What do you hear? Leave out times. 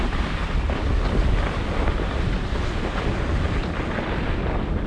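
Wind rushing over the GoPro HERO11's microphone as it skis downhill, a steady rumble, mixed with the hiss and scrape of skis running over the snow.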